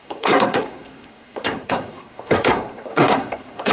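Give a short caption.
Riding mower's electric starter, powered from a jump pack, clunking repeatedly as it tries to turn the engine over. It gives a few scattered knocks.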